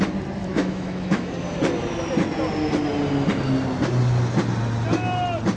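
Aircraft flying over in formation, their engine note falling slowly in pitch as they pass. A marching drum beats steadily about twice a second underneath.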